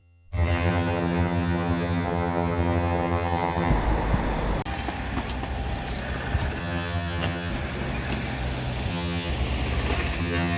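Steady outdoor street background with a low rumble of road traffic. It drops out to silence for a moment just under half a second in, and its character shifts abruptly about four and a half seconds in.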